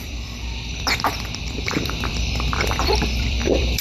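A man taking a sip of beer from a glass bottle: faint gulps and swallows, with a short click at the very end.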